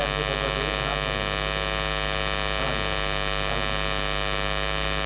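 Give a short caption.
Steady electrical buzz with many evenly spaced overtones, interference from the inverter that powers the lights.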